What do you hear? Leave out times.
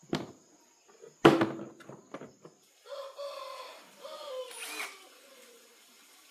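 Scattered knocks and clatters of tools and parts being handled while working on a banana chopper's electric motor.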